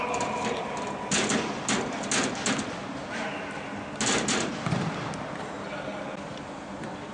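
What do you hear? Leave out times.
Futsal ball being kicked and bouncing on a hard indoor court, a run of sharp thuds that echo in the hall. Voices shout over it in two longer stretches, about a fifth and half way through.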